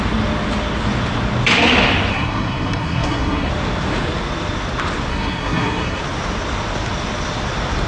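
Street traffic: steady road noise with a low engine hum at first, and one brief, sharp hissing whoosh about one and a half seconds in.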